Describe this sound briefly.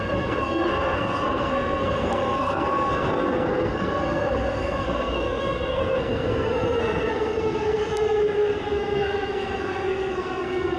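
JR East E233-series electric train running, heard from the driving cab: a steady rumble with a whine of several layered tones.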